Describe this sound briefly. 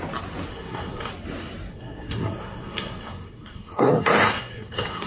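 Eating by hand from ceramic plates: quiet chewing and fingers mixing rice.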